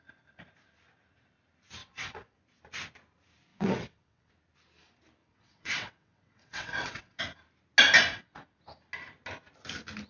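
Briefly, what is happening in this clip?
Steel cookware and utensils clinking and knocking on a kitchen counter.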